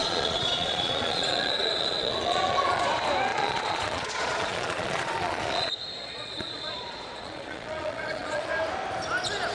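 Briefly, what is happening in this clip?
Basketball game sounds in a large gym: a basketball bouncing on the hardwood court, short high sneaker squeaks, and the overlapping chatter of players and spectators.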